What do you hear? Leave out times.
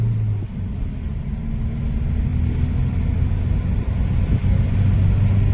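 Diesel tractor engines running in heavy road traffic, their low drone rising and falling in pitch as the machines pass and rev.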